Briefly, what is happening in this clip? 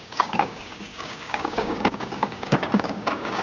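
A toy being unpacked from its cardboard box: cardboard and plastic packaging rustling and scraping, with many irregular clicks and knocks of hard plastic parts being handled.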